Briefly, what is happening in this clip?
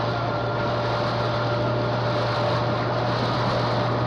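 Engine of a rigid inflatable boat running steadily at cruising speed, with a constant low hum and a faint steady whine, mixed with rushing water along the hull.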